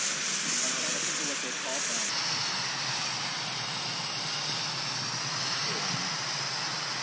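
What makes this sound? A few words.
wind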